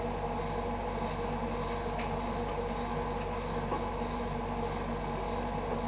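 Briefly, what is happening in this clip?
Steady mechanical hum made of several steady low tones.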